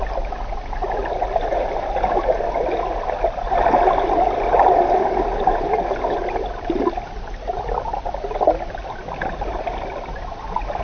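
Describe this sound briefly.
Muffled water movement heard through an underwater camera housing: a steady sloshing wash with irregular knocks and bumps.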